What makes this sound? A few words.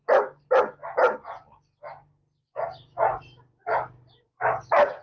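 dog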